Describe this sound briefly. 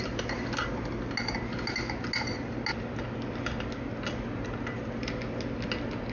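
Socket ratchet clicking as cylinder head bolts are run down hand-tight.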